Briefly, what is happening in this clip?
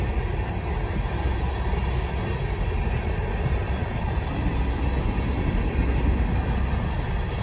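Herzog ballast hopper cars of a CSX freight train rolling past: a steady low rumble of steel wheels on the rails.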